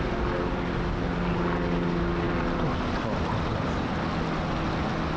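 A motorboat engine running steadily as a boat goes by, its hum fading about halfway through, over a steady wash of noise.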